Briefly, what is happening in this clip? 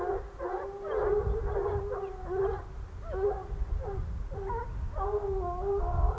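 A pack of Grand Bleu de Gascogne hounds baying, many voices overlapping continuously as they hunt a hare's line, with a low rumble underneath.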